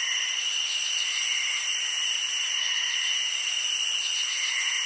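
Steady high-pitched hiss with several held high tones layered over it, faintly pulsing now and then.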